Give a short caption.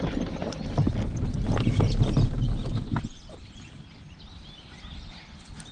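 Baby stroller wheels rolling over asphalt, a steady rumble with a constant clatter of small rattles from the stroller frame.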